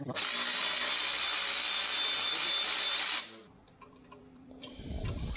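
Cordless power tool running steadily for about three seconds, spinning a nut off a bolt on the backhoe bucket linkage, then cutting off.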